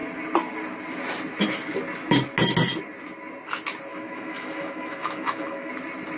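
An egg cracked against a bowl's edge: three sharp knocks in quick succession a little over one and a half seconds in, with lighter clinks and taps of kitchenware before and after.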